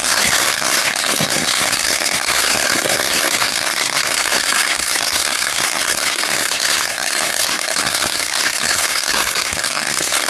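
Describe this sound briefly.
Ground fountain firework spraying sparks: a steady hiss packed with rapid crackling pops, running without a break.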